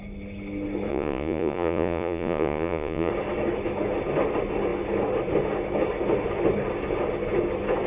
Washing Machine Washing cycle (contact mic)
Washing machine doing a washing cycle, recorded with a contact microphone.
mono, contact mic (JrF)